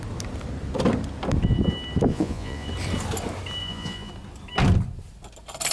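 Car door handling on a Subaru Impreza WRX STi with the engine off: a two-note warning chime sounds in three broken stretches, then the driver's door shuts with one loud thump about five seconds in. A short buzzing rattle follows, and a faint low hum is left at the end.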